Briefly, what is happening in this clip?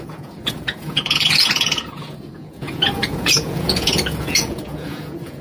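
Java sparrows calling: a quick run of sharp chip notes.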